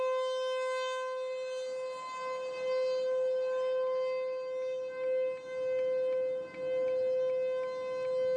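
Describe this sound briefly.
Fulton T-128 outdoor warning siren sounding for a tornado warning: one loud, steady tone that holds its pitch, swelling and briefly dipping in loudness a few times.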